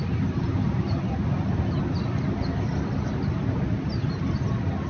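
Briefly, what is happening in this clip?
Birds chirping in many short, high calls scattered throughout, over a steady low rumble of breeze.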